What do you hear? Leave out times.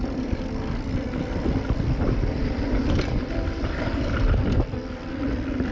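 Wind rushing over a chest-mounted action camera and mountain-bike tyres rolling on a dry dirt trail at downhill speed, with a few sharp knocks from the bike going over bumps.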